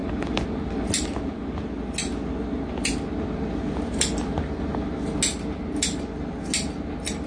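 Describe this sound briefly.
Grooming scissors snipping through a Golden Doodle's thick fur.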